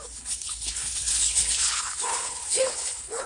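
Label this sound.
puppy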